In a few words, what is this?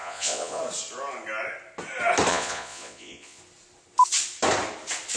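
whistling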